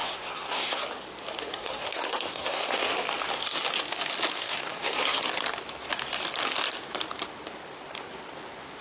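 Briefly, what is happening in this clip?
Clear plastic packaging crinkling and rustling irregularly as it is handled and pulled open, with occasional light knocks.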